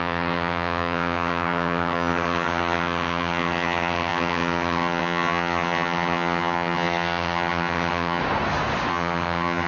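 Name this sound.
road traffic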